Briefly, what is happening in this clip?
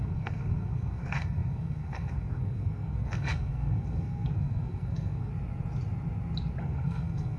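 Plastic gold pan being swirled and tipped in a tub of water to wash paydirt down to its final concentrate: soft water movement with scattered sharp clicks and knocks of the pan.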